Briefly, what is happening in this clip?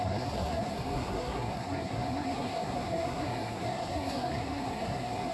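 City street ambience.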